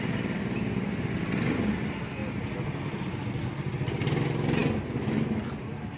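Steady low drone of a small engine running nearby, with a few short knocks and scrapes about four and a half seconds in from a knife cutting a fish on a wooden chopping block.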